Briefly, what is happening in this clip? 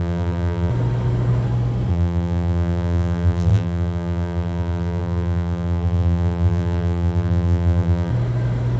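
Steady low hum of running kitchen machinery, with a few faint knife taps on a plastic cutting board while a raw chicken is being cut up.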